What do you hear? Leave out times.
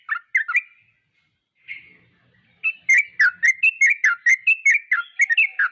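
Caged yellow-vented bulbul (trucukan) singing in long runs of rapid chattering notes.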